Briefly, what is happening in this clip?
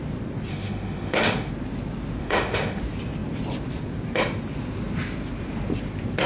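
Wooden chess pieces set down on the board and chess clock buttons pressed in a fast blitz game.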